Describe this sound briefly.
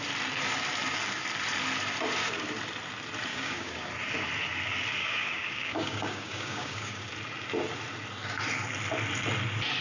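Raw plantain sticks sizzling steadily in hot oil in a nonstick pan, being par-fried to about three-quarters done.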